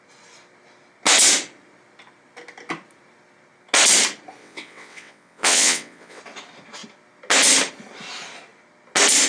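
DeWalt pneumatic nailer firing five times, about every two seconds, driving nails into wood, with light clicks and taps between the shots.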